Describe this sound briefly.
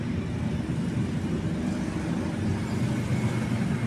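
Steady low rumble of a running motor-vehicle engine.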